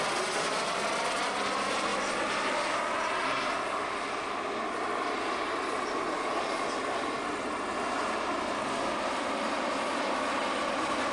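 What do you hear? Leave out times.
Turbine-powered large-scale RC model helicopters, Bell JetRanger and Bell 429, flying overhead together: a continuous turbine whine mixed with rotor sound.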